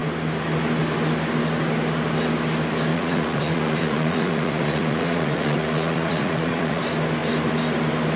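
Eastwood Dual-Voltage powder coating gun spraying powder: a steady rush of air over a constant low hum, with a run of faint, quick ticks in the middle.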